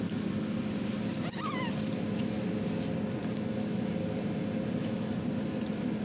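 A 4½-week-old RagaMuffin kitten gives one short, high mew that falls in pitch, about a second in, over a steady low hum.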